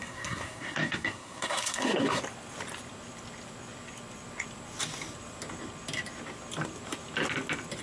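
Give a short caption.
Scattered clicks, knocks and scrapes of serving utensils handling meat on a metal wire rack.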